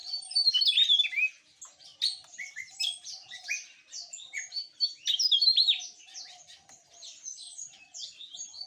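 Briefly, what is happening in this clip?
Javan tesia singing loudly and continuously: long bursts of rapid, high-pitched twittering and trilled notes.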